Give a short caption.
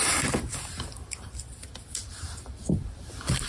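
Paper seal on a cardboard box being cut and torn open: a soft rasping with a few sharp clicks.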